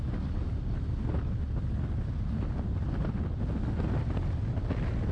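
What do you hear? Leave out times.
Wind buffeting the microphone of a camera on a moving motorcycle, a steady loud rumble, with the bike's engine and road noise running under it.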